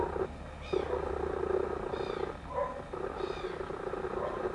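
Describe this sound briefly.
Birds giving short, falling calls again and again over a steady low hum that cuts in and out several times.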